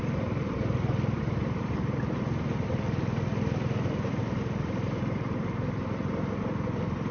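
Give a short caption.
Sugarcane juice crusher running steadily. Its motor turns the flywheel and rollers as cane stalks are fed through and crushed.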